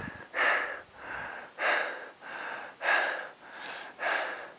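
A climber's heavy, laboured breathing at about 7100 m: a loud gasping breath roughly every second and a quarter, with softer breaths in between, the panting of hard effort in thin high-altitude air.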